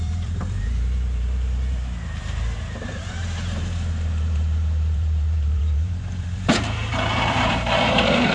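Jeep Cherokee XJ engine running under load while plowing snow, its pitch shifting as the Jeep moves. About six and a half seconds in there is a sharp knock, and then a rough scraping as the plow blade pushes snow along the pavement.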